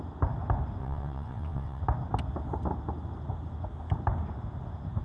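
Aerial firework shells bursting at a distance: a string of sharp bangs, irregularly spaced and some in quick pairs, over a steady low rumble.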